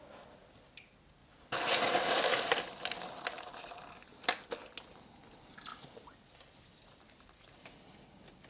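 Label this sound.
gravel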